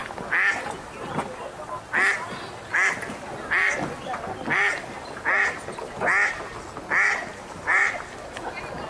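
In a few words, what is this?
duck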